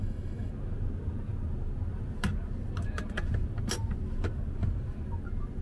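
A coach seat's fold-down footrest worked with the feet: a run of small clicks and knocks from about two seconds in, with one sharp clack about three and a half seconds in, over a steady low background hum.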